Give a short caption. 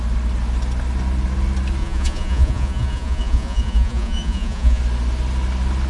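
Car engine running steadily with tyres rumbling over a gravel dirt road, heard from inside the cabin, with a few sharp clicks.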